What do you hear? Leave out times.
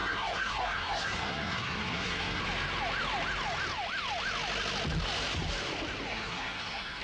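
Heavy rain pouring steadily.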